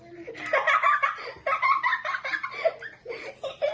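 Children laughing hard in quick repeated bursts of 'ha-ha-ha', starting about half a second in and dying away just before the end.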